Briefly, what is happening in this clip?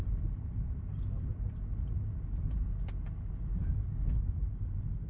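Steady low road rumble inside a moving car's cabin: tyre and engine noise with the windows closed.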